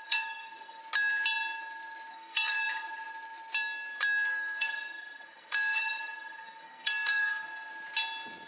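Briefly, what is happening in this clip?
Warning bells of an Italian FS 64-type level crossing ringing as the crossing closes.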